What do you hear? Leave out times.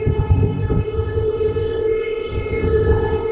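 Civil defence siren sounding the Austrian 'Warnung' warning signal: one steady, unbroken tone with no rise or fall, over a gusty low rumble.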